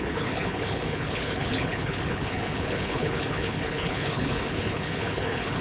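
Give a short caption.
Water pouring from the inlet of an AQUA AQW-V7N top-loading washing machine into its drum, splashing steadily onto the clothes as the machine fills for the wash.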